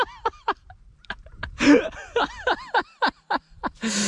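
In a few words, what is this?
laughter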